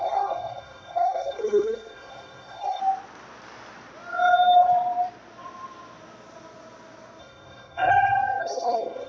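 Scattered shouts from people in an ice hockey arena: a string of short single calls, and about seven and a half seconds in, a longer, louder call that begins with a thump.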